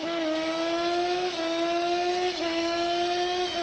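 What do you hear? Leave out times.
Bajaj Pulsar 150 single-cylinder motorcycle engine running at high speed.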